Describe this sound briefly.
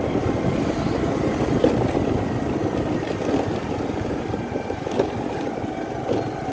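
A motor vehicle's engine running steadily while moving along a dirt track, with a constant rumble and a few faint clicks.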